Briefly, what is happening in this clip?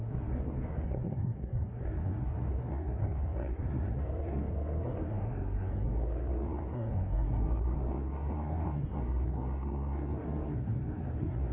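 Vehicle engine running at road speed with wind and road noise, a steady low rumble; in the later part the engine's pitch rises and falls several times.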